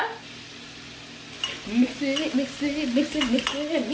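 A spoon stirs and scrapes through mashed sweet potato in a ceramic bowl, with light clicks against the bowl. Green beans sizzle steadily in a pan on the stove. From about halfway a voice hums a wavering tune over it.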